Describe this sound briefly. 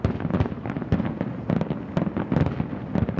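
Fireworks going off in quick succession.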